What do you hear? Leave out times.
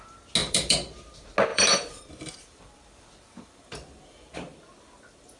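A utensil clinking and knocking against a cooking pot while cornstarch slurry is added to hot broth to thicken it into gravy.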